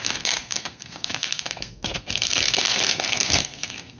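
Foil hockey card pack wrapper crinkling as it is torn open and pulled off the stack of cards, in two spells of crackle with a short break about one and a half seconds in, dying away near the end.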